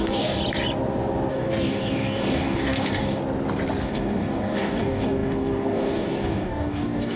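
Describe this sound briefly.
Honda 200 four-stroke V6 outboard idling steadily.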